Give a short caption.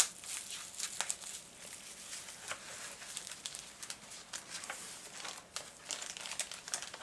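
Packing material crinkling and rustling as small objects are wrapped by hand.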